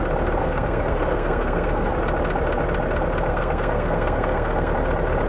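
Diesel truck engine idling with a steady, rapid ticking during an injector cut-out test, the lines loosened one at a time. The ticking is taken for a weak injector, one that changes the idle less than the rest when cracked loose.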